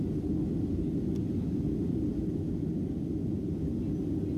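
Cabin noise inside a Boeing 757-200 airliner climbing after takeoff: the twin jet engines and rushing airflow make a steady, low, even rumble with no change in pitch.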